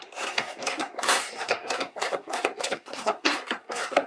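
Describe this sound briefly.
Ratchet wrench clicking as a bolt at the hood hinge bracket is turned. A few scattered clicks come first.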